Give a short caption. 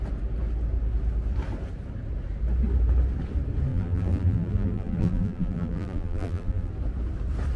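Canal-side ambience.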